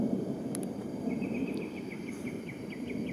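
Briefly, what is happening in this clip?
Low steady rumble of a thunderstorm.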